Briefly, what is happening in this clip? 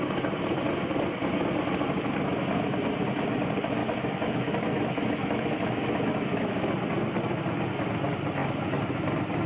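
Cobra replica's engine idling steadily and loudly through its side exhaust pipes.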